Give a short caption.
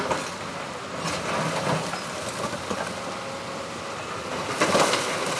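Cat 329E hydraulic excavator running under load as its bucket digs and scrapes through broken concrete rubble, with several loud clattering crashes of concrete chunks.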